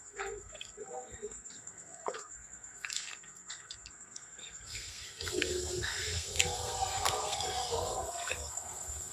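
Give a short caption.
A person chewing slate pencil in the mouth: faint crunching with scattered sharp clicks.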